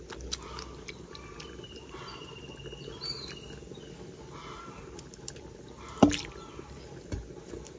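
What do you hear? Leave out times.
A hand squeezing and kneading a wet shredded mixture in a clay pot of liquid: irregular squelches and drips.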